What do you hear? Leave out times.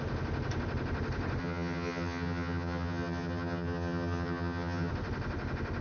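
A 1978 Hughes 35 sailboat's auxiliary engine running steadily under way, a constant low drone with no change in speed.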